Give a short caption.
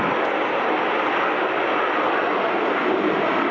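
Aermacchi MB-339 jet trainers flying past in a tight ten-ship formation, their jet engines making a loud, steady rushing noise.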